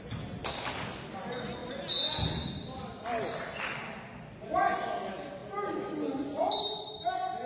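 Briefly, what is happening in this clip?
Basketball game in an echoing gym: a ball bouncing on the hardwood floor among the thuds of play, with spectators' voices and calls and a few short high squeaks.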